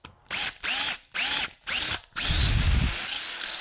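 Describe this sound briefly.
Power drill boring a bolt hole through a metal plate with a twist bit, enlarging the hole to bolt size.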